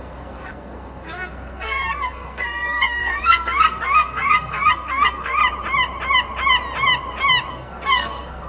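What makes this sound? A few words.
gull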